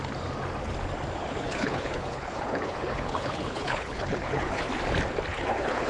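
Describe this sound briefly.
Water splashing and churning steadily as swim fins kick a float tube through shallow sea water.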